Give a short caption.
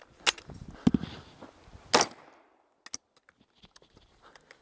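Semi-automatic rifle being fired in a practical shooting stage: dozens of loud shots, many in quick pairs.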